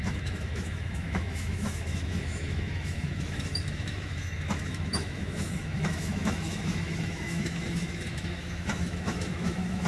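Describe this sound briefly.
Amtrak Amfleet passenger cars rolling past, a steady low rumble of wheels on rail with repeated clicks over the rail joints.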